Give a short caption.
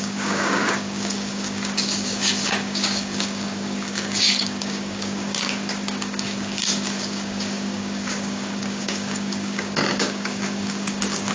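Square sheet of origami paper being folded and creased by hand: scattered soft crackles and rubs of paper, over a faint steady low hum.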